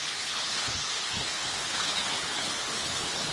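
Surf washing over a beach of fine pebbles, the wet pebbles giving a steady rushing hiss.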